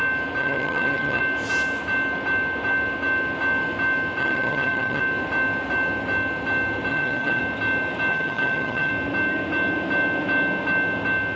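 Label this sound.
railroad bell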